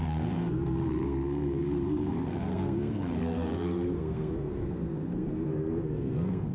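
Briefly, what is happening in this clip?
Honda XR100R's four-stroke single-cylinder engine at racing throttle, revving up and down continually through corners and straights, heard from on the bike.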